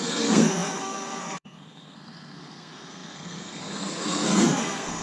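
Arrma Infraction RC car's brushless motor whining at speed, with a rush of wind and tyre noise. The sound breaks off abruptly under one and a half seconds in; then the whine climbs steadily in pitch and loudness as the car accelerates, loudest near the end.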